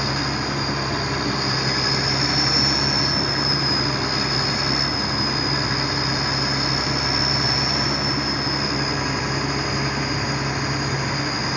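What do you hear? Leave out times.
Pindad excavator's diesel engine running steadily under load with a high whine that wavers slightly in pitch while it handles a pipe.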